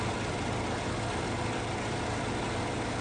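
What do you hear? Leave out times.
Crop sprayer's engine idling steadily, an even hum that does not change, keeping the tank's agitation running while dry atrazine is mixed in.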